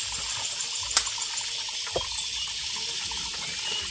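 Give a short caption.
Steady hiss like running or trickling water, with a few light knocks on a bamboo-log floor.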